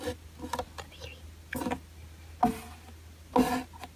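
Plastic Littlest Pet Shop toy figure tapped and set down on dollhouse furniture: about five short sharp taps, roughly one a second, the two loudest about two and a half and three and a half seconds in.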